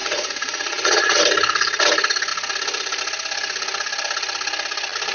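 Axminster AP535SS 21-inch scroll saw running, its reciprocating blade cutting a thin wooden blank with a steady, fast mechanical chatter. It gets louder for about a second from a little over half a second in, ending in a sharp click.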